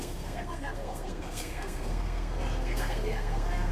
While the bus is going downtown the radio is playing the news
Montevideo, Uruguay, 15 March, 10:30